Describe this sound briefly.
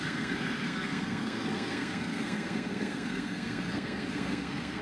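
Piper PA-46-500TP Meridian's Pratt & Whitney PT6A turboprop running at low taxi power: a steady turbine whine with a propeller drone.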